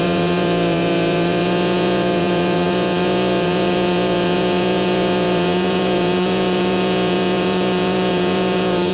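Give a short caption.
Mitsubishi TL261 26cc two-stroke brush cutter engine running at a steady speed.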